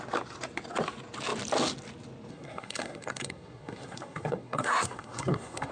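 Hands handling small cardboard card boxes on a tabletop: irregular scrapes, taps and short crinkles as the boxes are opened, pulled out and set down.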